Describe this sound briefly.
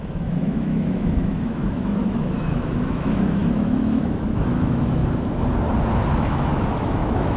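City street traffic on a wide boulevard, a steady rumble of passing cars with wind buffeting the microphone.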